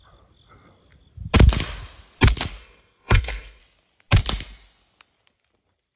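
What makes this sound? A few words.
suppressed pistol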